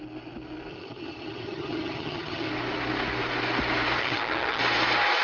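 A rushing noise with a low hum beneath it swells steadily louder for about six seconds, then cuts off abruptly.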